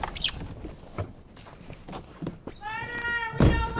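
A heavy thump about three and a half seconds in, over a high, drawn-out whine that starts shortly before it and holds steady; a few faint clicks and knocks come earlier.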